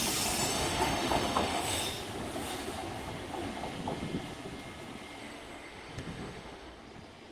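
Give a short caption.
A Japanese level-crossing warning bell ringing with a rapid, steady ding-ding.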